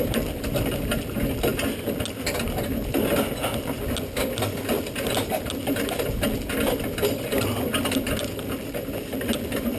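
Horse-drawn driving carriage rattling and clicking as it rolls over a dirt track behind a trotting Dutch Harness Horse, with a continuous low rumble and the hoofbeats mixed in.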